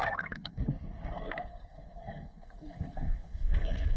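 Water splashing at the surface as a diver's fin breaks through it in the first second, then the muffled gurgling and rumble of water heard underwater as the freediver swims.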